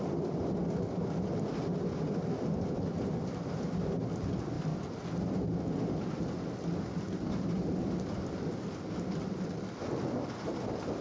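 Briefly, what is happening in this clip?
Thunderstorm.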